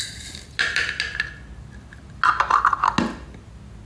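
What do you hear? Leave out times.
Hard plastic containers being handled.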